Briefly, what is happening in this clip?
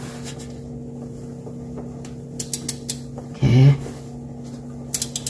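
Click-type torque wrench ratcheting on a drain plug in short runs of small clicks.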